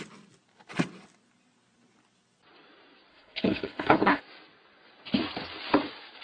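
A cat knocking against the inside of a cardboard box: two single thumps near the start, then two quick flurries of knocks a second and a half apart.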